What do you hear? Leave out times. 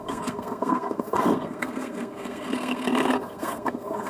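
Knife blade being drawn through leather, cutting a strap along a scored line: faint, repeated scraping strokes with small clicks and ticks between them.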